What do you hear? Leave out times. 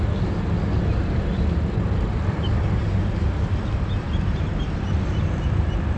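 Steady low rumbling outdoor background noise on the waterfront.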